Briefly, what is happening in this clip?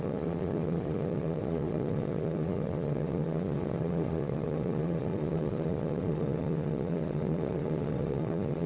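Steady cabin noise of a jet airliner in flight, heard from a window seat: a constant rush of engine and airflow with an even low hum underneath, unchanging throughout.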